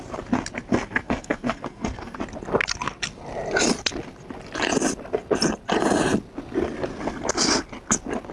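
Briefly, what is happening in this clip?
Close-miked eating sounds: biting into and chewing braised lamb intestine, a continuous stream of wet mouth clicks and smacks.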